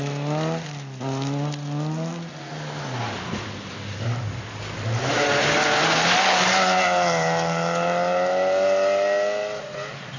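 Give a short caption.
Rally car engines at full throttle on a gravel stage, several cars in turn. The pitch climbs and drops sharply at each gear change.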